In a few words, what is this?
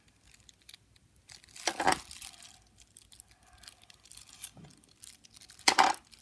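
plastic bag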